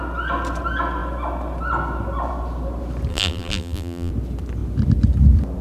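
Bull elk chuckling at the tail of a bugle: a run of short, grunting notes that step down in pitch over the first two and a half seconds. A single sharp click comes about three and a half seconds in, and low thumps near the end.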